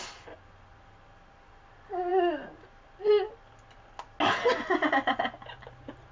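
Young women giggling and laughing: a breathy puff at the start, two short wavering voiced giggles in the middle, and a burst of laughter about two-thirds of the way through, with quiet gaps between.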